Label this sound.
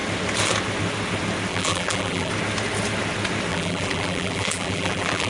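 sea glass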